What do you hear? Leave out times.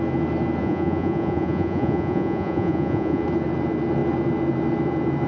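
Boeing 737-800's CFM56-7B jet engines heard from inside the cabin beside the wing in flight: a steady, unchanging drone with a thin, steady high whine running through it.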